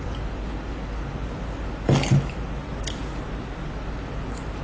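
A mug set down on a hard surface about two seconds in: a sharp double knock, followed by a small click about a second later.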